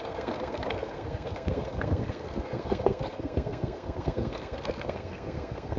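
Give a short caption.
A motorcycle ridden along a rough gravel track, its engine running, with scattered knocks and rattles from the bumpy surface.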